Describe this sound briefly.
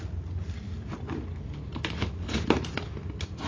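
A utility knife cutting and scraping through packing tape and plastic wrap on a small cardboard parcel, with crinkling and irregular clicks and taps as the parcel is handled and turned. A steady low hum runs underneath.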